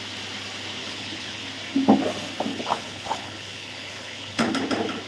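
Chicken frying in ghee in a steel karahi, a quiet steady sizzle, with the clatter and scrape of a spoon stirring a pot about one and a half seconds in and again near the end.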